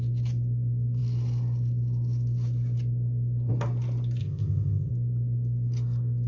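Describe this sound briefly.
Cartridge razor scraping through shaving cream and stubble on the chin and neck.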